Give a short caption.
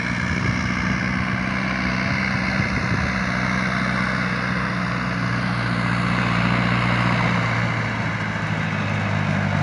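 Tractor engine pulling a trailer loaded with chopped maize.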